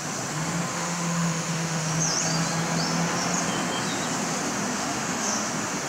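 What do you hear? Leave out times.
Forest ambience.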